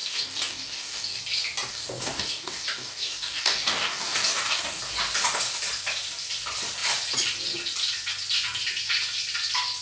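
Catfish deep-frying in a wok of hot oil: a steady sizzle with constant fine crackling and popping while the fried pieces are lifted out to drain.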